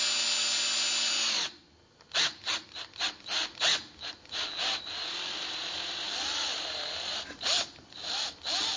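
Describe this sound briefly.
Cordless drill with a 1/2-inch twist bit boring through the wall of 1.5-inch schedule 40 PVC pipe.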